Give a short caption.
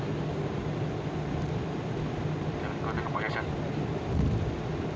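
Airliner's jet engines heard from inside the passenger cabin, a steady hum and rush as the plane moves along the ground.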